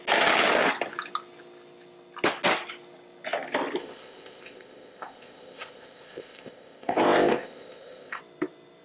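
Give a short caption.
Water splashing in a plastic tub in the sink as golf balls are handled.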